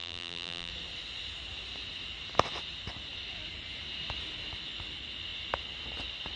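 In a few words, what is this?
insects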